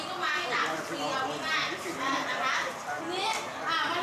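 People talking, with several voices overlapping.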